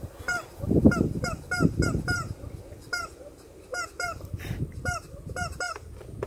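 Rubber chicken squeaky toy being chewed by a horse, giving short honking squeaks over and over in quick runs, with a brief pause partway through. A low rumble sits underneath in the first half.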